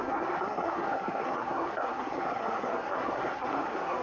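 Bee smoker being lit: its paper-towel and pine-shaving fuel catching, a steady rushing hiss with a few faint crackles.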